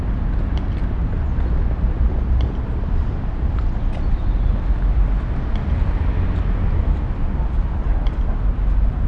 Soundscapes > Urban
City of Ghent 1
Soundscape of the city of Ghent. December 2025. Recorded with Stogie microphones in a Zoom F3.
city, belgium, ambiance, ghent